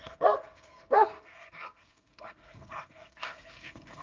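Mixed-breed guard dog barking aggressively: two loud barks about half a second and a second in, then fainter sounds.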